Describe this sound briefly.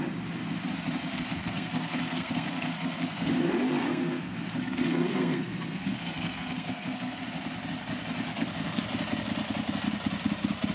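Ducati Monster's L-twin engine through a Termignoni exhaust, idling steadily.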